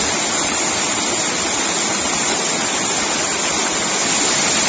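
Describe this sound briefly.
Small mountain waterfall splashing down rock ledges into a pool, a steady rush of water running with a weak winter flow.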